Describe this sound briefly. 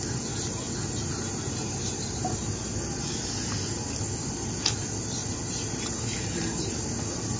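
Wet slime being worked by hand after water has been added: faint squishing and sloshing over a steady hiss.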